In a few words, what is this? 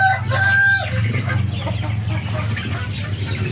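rooster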